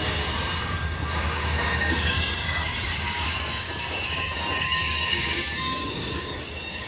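Covered hopper cars of a KCS grain train rolling past on a curve: steady high-pitched wheel squeal from the flanges over a low rumble of the cars.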